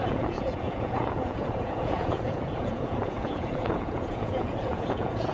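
Steady road and engine noise of a car driving, heard from inside the cabin, with faint indistinct voices underneath.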